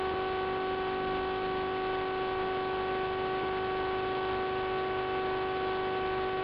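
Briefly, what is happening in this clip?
Steady electrical hum with several fixed tones over a hiss, unchanging throughout, as heard on the audio of an analog FPV video link rather than from the aircraft's motor.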